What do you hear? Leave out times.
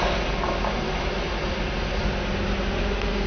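Diesel engines of two tracked demolition excavators, one a John Deere, running steadily under load.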